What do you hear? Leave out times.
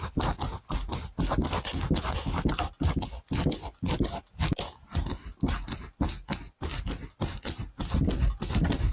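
Utility knife blade cutting through the glued seam and foam midsole of a Nike Kyrie 1 basketball shoe: a fast run of short, scratchy cutting strokes.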